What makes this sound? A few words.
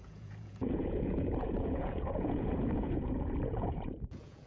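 water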